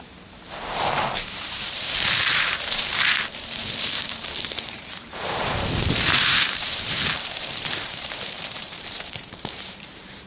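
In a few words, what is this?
soap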